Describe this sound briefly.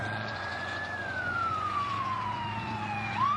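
Emergency-vehicle siren on fire-rescue apparatus, wailing steadily.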